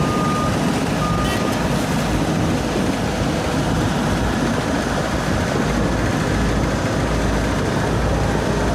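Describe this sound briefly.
Heavy diesel engines of an asphalt paver and road roller running steadily during asphalt paving.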